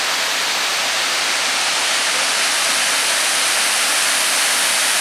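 Water pouring down a concrete dam spillway in two falls: a steady, hissy rush.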